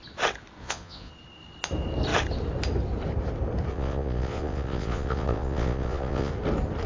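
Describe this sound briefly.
A few sharp knocks and clinks of pick and shovel work.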